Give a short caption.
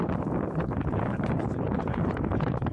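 Wind buffeting the microphone of a handheld camera, a loud, gusting rumble.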